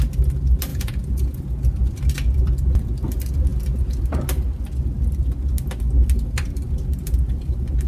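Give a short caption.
Wood fire burning in the firebox of a brick beehive oven, crackling with irregular sharp pops over a low steady rumble.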